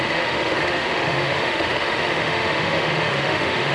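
Serger (overlocker) running at a steady speed with a fast, even stitching rhythm, sewing a stretched neckband onto medium-weight knit fabric. It starts abruptly.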